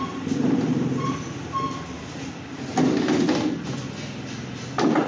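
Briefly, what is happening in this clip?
Massey Ferguson 1035 DI engine block being turned over by hand on a metal stand: metal scraping and rumbling.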